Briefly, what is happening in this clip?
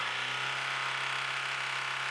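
Dodge Caliber four-cylinder engine running loudly at a steady speed.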